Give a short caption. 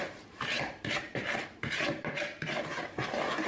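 Wooden spoon stirring thick brownie batter in a ceramic mixing bowl, with irregular scraping strokes and knocks against the bowl as flour is worked into the wet mixture.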